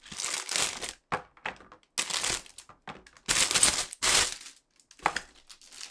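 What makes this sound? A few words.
kitchen tap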